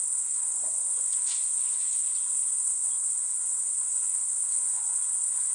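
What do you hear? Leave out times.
Steady high-pitched insect chorus droning without a break, with a few faint ticks over it.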